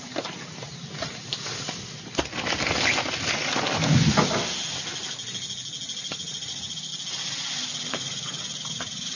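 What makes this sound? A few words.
insects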